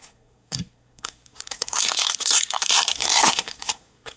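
Foil wrapper of a hockey card pack being torn open and crinkled: a dense crackling rustle from about a second in until about four seconds in, with a few light clicks before it.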